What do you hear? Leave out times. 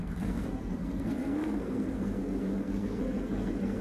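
Vintage Porsche sports-racing car's engine being started.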